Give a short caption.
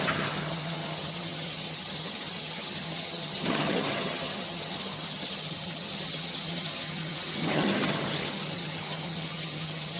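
Theisen & Bonitz Sprint collating machine running.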